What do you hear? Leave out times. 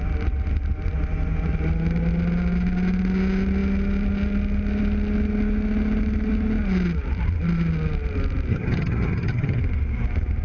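Rotax Junior Max 125cc two-stroke kart engine at racing speed. Its pitch climbs steadily along the straights and drops sharply several times as the driver lifts for corners, over a steady low rumble.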